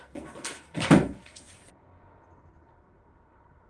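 A few short, dull thumps with some rustling in the first two seconds, then near silence.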